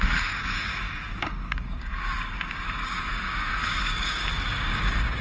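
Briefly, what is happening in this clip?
Airflow rushing over the camera microphone of a paraglider in flight, swelling and easing in gusts.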